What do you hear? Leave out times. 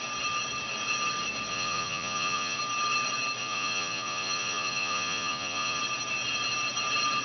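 Toyota Fortuner brake rotor spinning on a metal lathe while the cutting tool skims its face, giving a steady high-pitched ringing squeal over the machine's running.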